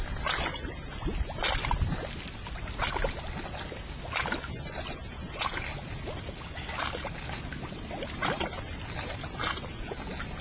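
Gas bubbles rising through a Salton Sea mud pot's water-covered vent and bursting at the surface, an irregular series of wet plops and gurgles about once a second. The gas is carbon dioxide seeping up from below.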